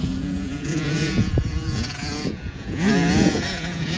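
Yamaha dirt bike engine revving on the track, its pitch rising and falling as the throttle opens and closes, with a strong rise about three seconds in. Wind buffets the microphone throughout.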